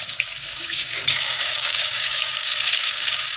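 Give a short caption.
Kitchen tap running into a stainless steel sink as dishwasher filters are rinsed under the stream.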